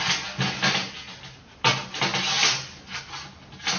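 Hands handling a dead saury and its metal hook rig: rustling and scraping in a few short bursts as a hook is worked into the soft fish.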